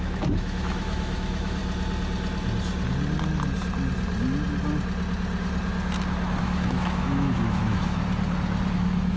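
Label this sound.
car engine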